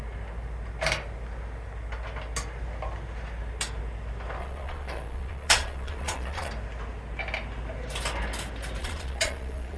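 Scattered small clicks and ticks of wires and twist-on wire nuts being handled against a sheet-metal fluorescent light fixture. The loudest click is about five and a half seconds in, with a quick run of them near the end, over a steady low hum.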